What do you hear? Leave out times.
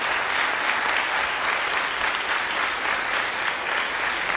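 Audience applauding, a steady dense mass of clapping that keeps an even level throughout.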